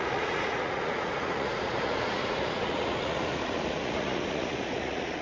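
Ocean surf breaking and washing over rocks at the foot of a sea cliff, a steady rush of noise without distinct crashes.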